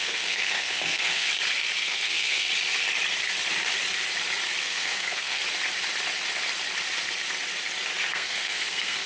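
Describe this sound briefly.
Soy-marinated pork ribs sizzling steadily in hot oil in a frying pan, with a few small pops, being fried first until golden brown.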